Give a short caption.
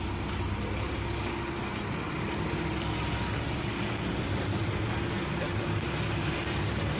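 A steady low rumble with a faint steady hum from a running motor.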